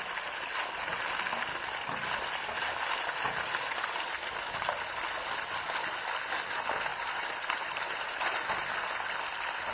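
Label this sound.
stream water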